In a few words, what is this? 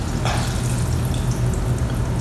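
room tone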